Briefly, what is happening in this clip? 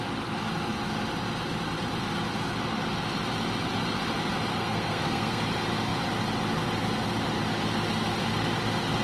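Claas Lexion 480 combine harvester running steadily while cutting spring barley, a continuous machine drone that grows gradually louder.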